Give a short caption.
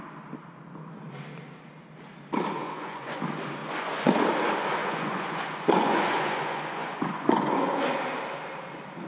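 Tennis ball struck back and forth with rackets in a rally.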